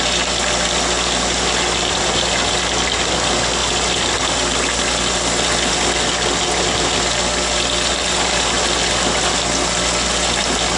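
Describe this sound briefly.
Tap water running steadily into a stainless steel sink and splashing over a plucked duck being rinsed by gloved hands, over a steady machinery hum.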